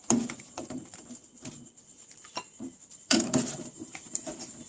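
Metal ladle scooping soup out of an aluminium saucepan, knocking against the pot with several sharp clinks, the loudest about three seconds in, amid light splashing of broth.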